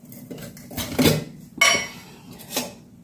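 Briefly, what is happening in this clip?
Steel kitchen utensils clinking and knocking together, four or five knocks.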